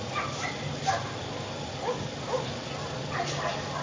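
A dog giving several short, faint barks and yips, spread over a few seconds.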